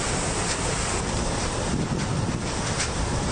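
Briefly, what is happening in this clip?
Loud, steady rushing noise like wind or surf, with faint crackles in the upper range.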